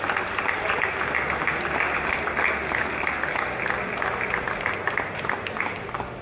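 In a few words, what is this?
clapping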